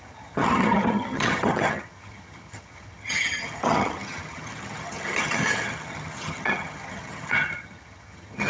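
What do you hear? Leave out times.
Dishes being handled on a countertop: a serving platter set down and a small ramekin moved onto it. The sound is a series of separate knocks and clinks with a short stretch of scraping and handling.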